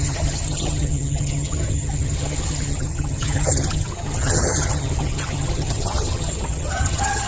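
Steady low wind rumble on the phone's microphone over calm sea. Near the end a distant rooster crows once, a drawn-out call.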